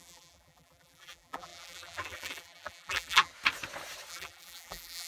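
Paper rustling and rubbing as a roll of writing paper is pulled and rolled forward, with several sharp knocks in the middle of it, the loudest a little over three seconds in.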